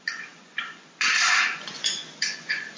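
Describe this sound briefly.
Scooter grip tape being cut with scissors and its backing peeled away: a string of short, irregular rasping rustles and snips.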